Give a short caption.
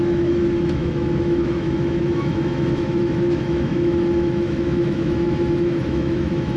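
Cabin noise inside a Boeing 787 taxiing with its engines at idle: an even rumble under a steady hum, with no rise in power.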